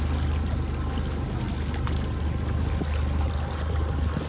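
A boat motor idling with a steady low hum, with water lapping and trickling.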